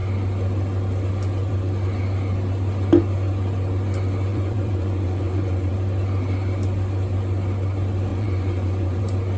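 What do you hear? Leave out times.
Small handheld gas torch burning with a light, steady hiss over a steady low hum.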